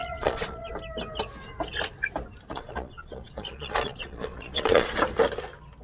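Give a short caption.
Flock of 55-day-old Silver Laced Wyandotte chicks calling and clucking.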